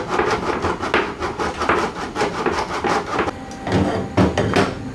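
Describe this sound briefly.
Wooden spoon stirring and scraping minced meat in a sizzling frying pan.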